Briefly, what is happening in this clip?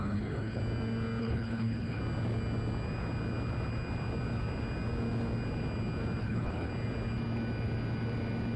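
RC model plane's motor and propeller, recorded by a phone strapped to the airframe.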